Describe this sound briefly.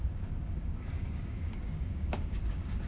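Steady low rumble of a ship under way, its engine and hull vibration, with scattered sharp clicks and rattles.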